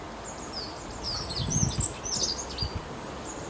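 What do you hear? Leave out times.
Small songbirds chirping.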